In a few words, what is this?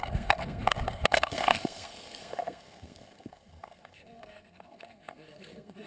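camera handling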